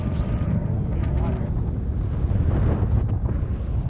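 Wind buffeting the microphone of a body-worn camera, a steady low rumble, with faint voices in the distance.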